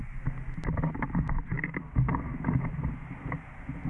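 Heavy wind rumble on the microphone, with irregular rustling and sharp cracks of brush and grass being pushed through.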